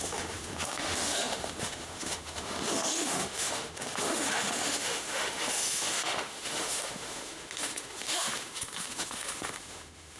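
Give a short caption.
Zippers on a Tasmanian Tiger Mission Pack backpack being pulled along in a series of short rasping strokes at irregular intervals, as hands open the pack's compartments.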